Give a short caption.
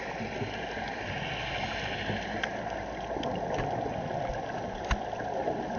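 Muffled underwater noise through a waterproof camera housing: a steady wash of water and air bubbles from the diving helmets, with a few short clicks.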